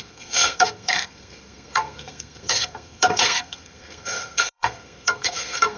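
A metal utensil stirring cubed potatoes in water in a stainless steel pot, with irregular clinks and scrapes against the pot's side.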